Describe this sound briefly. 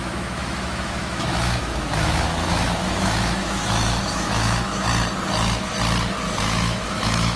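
Two diesel tractor engines, a Swaraj 855 and a Mahindra Arjun 605, running steadily.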